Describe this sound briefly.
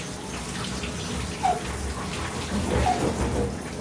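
Handheld shower head spraying water over a wet dog in a bathtub.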